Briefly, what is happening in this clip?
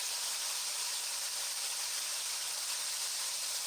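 Pakistan Railways HG/S steam locomotive letting off steam: a loud, steady hiss that holds unbroken throughout.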